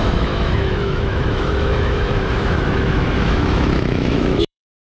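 Motorcycle running under way, a steady loud rumble that cuts off suddenly near the end.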